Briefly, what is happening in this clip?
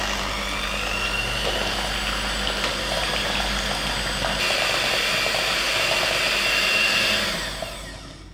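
Electric hand mixer with twin wire beaters whipping cream and mascarpone in a glass bowl: a steady motor whine with the beaters swishing through the mixture.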